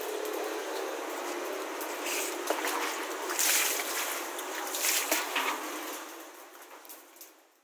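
Water splashing and trickling in a small concrete fish tank, with a few sharper splashes in the middle, fading out near the end.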